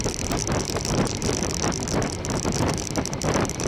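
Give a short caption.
Steady wind rushing over the microphone and tyre and road noise from a road bike riding along, with a constant high hiss.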